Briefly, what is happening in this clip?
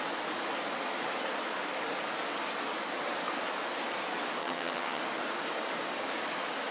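Fast mountain stream rushing over rocks and through a small cascade of white water, a steady, even rush.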